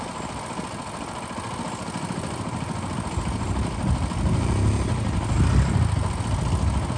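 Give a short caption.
Engine running steadily in the background.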